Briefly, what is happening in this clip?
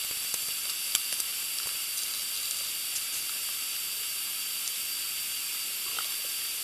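Steady high-pitched hiss with faint thin whine tones running through it, typical of a recording's own noise, broken by a few faint ticks.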